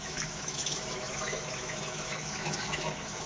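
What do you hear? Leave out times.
Bathroom tap running steadily into a sink, with irregular splashes as hands cup the stream and splash water onto the face.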